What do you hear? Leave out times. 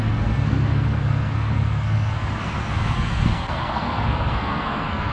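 Steady low rumble of passing road traffic.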